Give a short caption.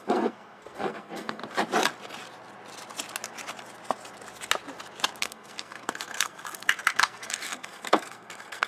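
Plastic toy packaging being handled and opened: irregular crinkling and crackling of a clear plastic tube and a red plastic blind bag.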